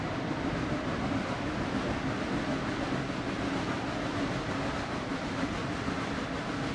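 Geared steam train running, heard from beside a car behind the locomotive: a steady, loud rushing noise of the locomotive working and the cars rolling, with no distinct beats standing out.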